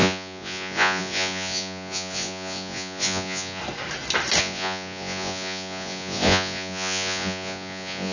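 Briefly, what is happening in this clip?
A cardboard box for a children's folding tub is handled and opened on a tile floor, with scattered knocks and scrapes.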